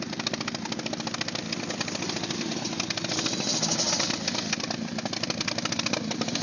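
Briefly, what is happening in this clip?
ATV engine revving up and down under load while the quad sits stuck in deep mud, its wheels spinning and throwing mud.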